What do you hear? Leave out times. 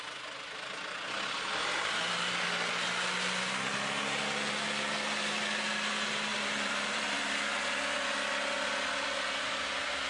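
John Deere 2850 tractor's four-cylinder turbo diesel engine running while it plows snow, its pitch rising and falling with the revs.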